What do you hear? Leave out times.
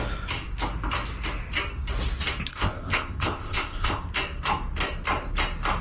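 Hand arbor press forcing a keyway broach down through a fly crank, cutting the keyway slot.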